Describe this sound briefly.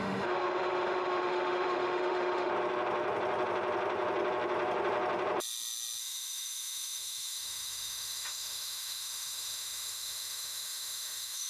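Vertical milling machine running with an end mill cutting a 6061 aluminum block.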